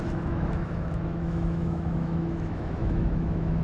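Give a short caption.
A steady mechanical hum over a low, even rumble.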